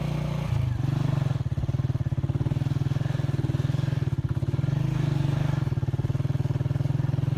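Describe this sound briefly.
Motorcycle engine running steadily at low speed, with people's voices over it.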